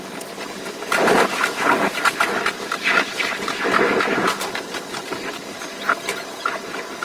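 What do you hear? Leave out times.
An electric limited-express train running on the rails, its sound sped up and pitched high. Stretches of rapid clattering from the wheels over the track alternate with a steady whine.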